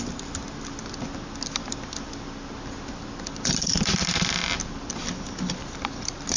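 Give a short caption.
Small plastic Lego pieces clicking and clattering as a flick-missile launcher is handled. Light scattered clicks.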